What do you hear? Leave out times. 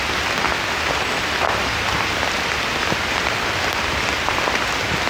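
Steady rain falling in a forest: an even hiss with scattered single drops hitting close by.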